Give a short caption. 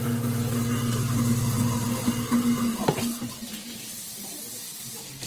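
Water running from a tap into a kitchen sink over a steady low hum.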